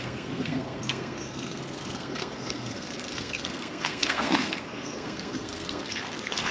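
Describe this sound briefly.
Small birds chirping and calling over a steady outdoor background hum.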